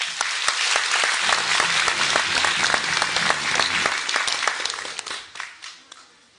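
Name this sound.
audience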